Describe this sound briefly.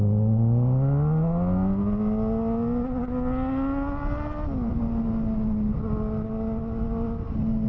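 Suzuki GSX-S1000's inline-four engine, ECU remapped and fitted with a Firetong Willy Made exhaust, heard from the rider's seat under way.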